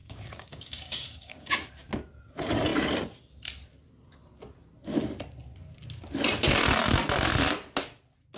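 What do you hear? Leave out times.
Clear packing tape pulled off its roll again and again in noisy strips.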